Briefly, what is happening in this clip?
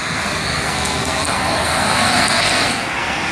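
Road traffic with cars and route buses passing, tyre noise swelling and fading over a low engine hum.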